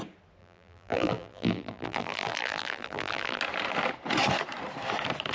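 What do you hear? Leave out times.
Clear plastic packaging bag crinkling and crackling as it is handled and pulled out of a cardboard box.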